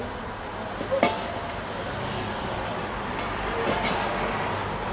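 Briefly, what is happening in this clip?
Indistinct voices in a steady hubbub.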